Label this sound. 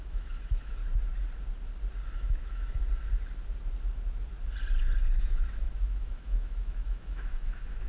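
wind noise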